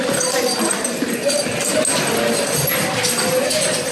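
A West Highland white terrier puppy and a Havanese puppy play-fighting: faint scuffling with scattered light clicks, and one sharper click about two seconds in.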